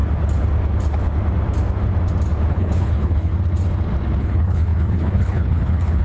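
CSX GE diesel-electric freight locomotives running as a stack train passes on an elevated bridge: a loud, steady low engine drone with scattered light clicks.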